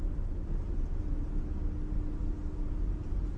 Via dell'Officina, Trieste, Italy - harbor sounds from afar
9 September 2013